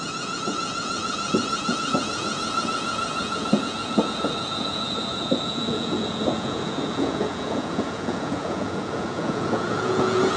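Greater Anglia electric multiple unit pulling out along the platform: its wheels knock irregularly over rail joints while a steady high whine runs underneath. From about eight and a half seconds in, a motor whine rises in pitch and the sound grows louder as the train gathers speed.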